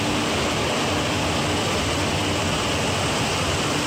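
Heavy rain making a steady, loud rushing hiss without let-up, with a faint low hum beneath it.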